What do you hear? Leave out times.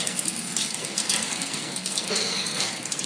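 Water running with a steady, faint splashing hiss.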